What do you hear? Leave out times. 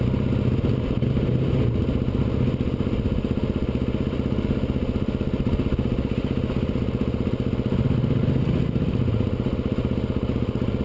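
Enduro dirt bike engine running steadily at low revs, an even drone with no revving.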